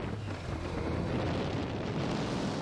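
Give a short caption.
1985 Honda CB650SC Nighthawk's air-cooled inline-four engine running at a steady pace under way, with wind rushing over the helmet-mounted microphone.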